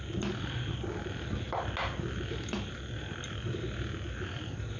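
A spoon scooping semolina idli batter from a steel bowl into the cups of a steel idli stand, with a few light clicks of spoon on steel, the sharpest about two seconds in, over a steady low rumble.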